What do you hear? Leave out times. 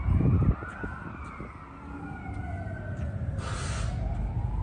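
Emergency-vehicle siren wailing.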